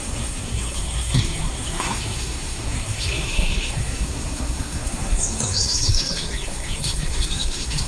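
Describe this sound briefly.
Small birds chirping and trilling.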